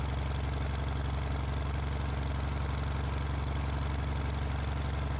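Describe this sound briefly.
Irrigation pump engine running loudly and steadily at close range.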